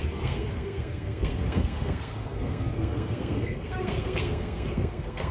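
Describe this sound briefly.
Container wagons of a freight train rolling past close by: a steady low rumble of steel wheels on rail, with irregular clacks and knocks from the wheels and a few brief faint squeaks.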